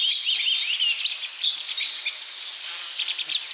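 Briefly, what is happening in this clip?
Small birds chirping and twittering.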